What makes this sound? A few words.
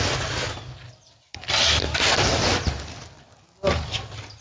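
shovel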